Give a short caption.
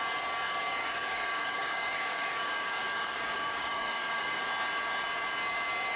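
Handheld heat gun blowing hot air steadily over a freshly washed graphics card circuit board to dry off the alcohol and water.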